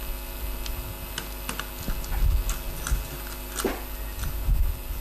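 Scattered light clicks and taps of a screwdriver and wire at a distribution board's main switch terminal, with a few soft thumps, as a loose neutral wire is reattached.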